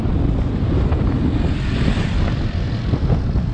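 Steady rumble of a motorcycle on the move: its engine running under wind buffeting the microphone, with a brief rise in hiss about one and a half seconds in.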